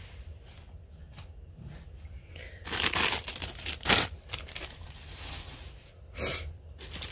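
Thin plastic zip-top bag crinkling in several short bursts, starting about three seconds in and again near the end, as a carded bracelet is taken out of it.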